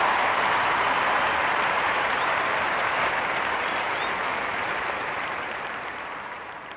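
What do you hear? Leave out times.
A crowd applauding, rising and falling in three long swells.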